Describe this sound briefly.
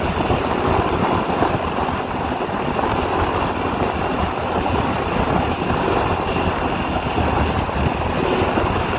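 Motorcycle being ridden at a steady pace, its engine running steadily under road and wind noise.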